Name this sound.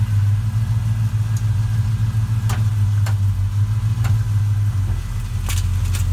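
car engine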